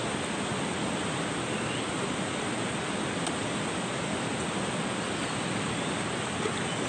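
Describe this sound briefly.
Steady rush of flowing river water.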